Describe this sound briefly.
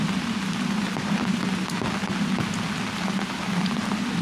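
Raindrops falling on wet leaves and ground: scattered sharp drops over a steady hiss, with a low steady hum underneath.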